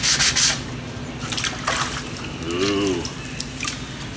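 Wet-sanding a painted metal panel by hand with 220-grit sandpaper on a block: quick back-and-forth strokes, about six a second, that stop about half a second in.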